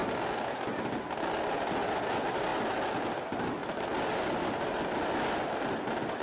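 Loud, steady noise of a stadium crowd in the stands, close to the phone's microphone and near its limit.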